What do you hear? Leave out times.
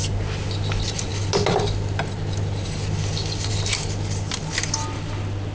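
Kitchenware being handled at a stainless steel sink: a few sharp knocks and clinks.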